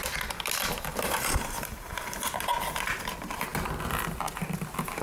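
Scattered light clicks and rustling as sheathed electrical cables are pushed and worked into a blue plastic electrical box by hand.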